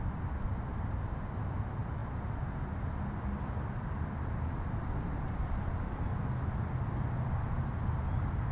Tolleson Park, McCauley Rd, Smyrna, GA, USA - 2020 Winter Solstice Stargaze
A member of my family and I were here in order to view the great conjunction between Jupiter and Saturn on the solstice. A couple of other families were also here for the viewing, but they leave at the beginning of the recording. There's a little bit of wind blowing the leaves around and traffic is heard in the background. Taken with the onboard unidirectional mics of the Tascam Dr-100mkiii.
Georgia, United States